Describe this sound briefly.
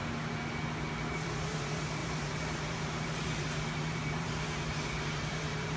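Industrial machinery running: a steady mechanical hum with several tones over a hiss.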